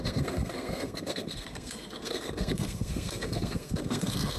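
Mountain bike tyres skidding and scraping across asphalt as the bike is slid sideways in a freestyle trick: a rough, uneven scrape that starts suddenly and surges and eases.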